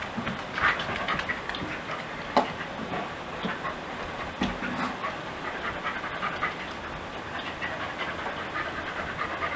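A dog panting faintly as it searches, with scattered light ticks and taps and one sharper tap about two seconds in.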